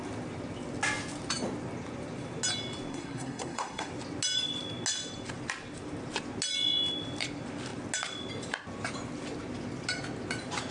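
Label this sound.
griddle sizzle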